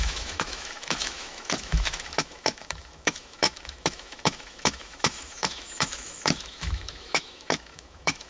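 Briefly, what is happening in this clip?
Hand axe hewing one face of a wooden pole flat.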